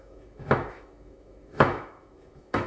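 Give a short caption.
Kitchen knife chopping Chinese sausage into small pieces on a plastic cutting board.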